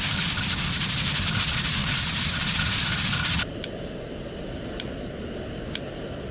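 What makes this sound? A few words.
cooking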